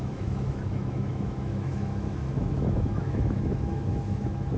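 Boat engine running with a steady low hum.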